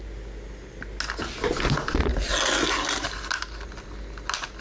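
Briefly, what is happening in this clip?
A small plastic toy car and its spring-loaded push-button launcher being handled: many light hard-plastic clicks and taps.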